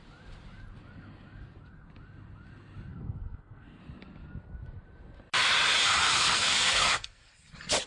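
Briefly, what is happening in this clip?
Compressed-air blow gun blasting at a motorcycle's front brake disc.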